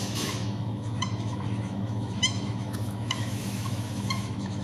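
Felt-tip marker squeaking faintly on a writing surface in short strokes, about one a second, as words are written, over a steady low hum.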